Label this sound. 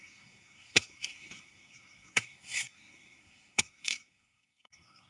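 knife chopping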